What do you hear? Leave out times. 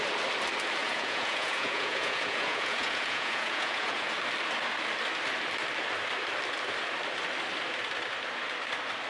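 Model railway trains running on the layout's track.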